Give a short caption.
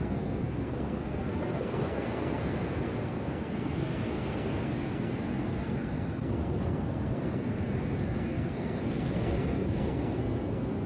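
Ocean surf breaking and washing up a stony shore.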